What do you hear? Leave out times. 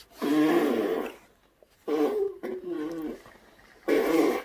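A toddler making long, wordless, wavering vocal noises, beatbox-like, in four drawn-out stretches with short silences between, the last the longest.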